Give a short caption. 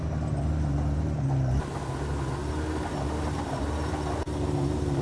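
An engine running steadily with a low rumble.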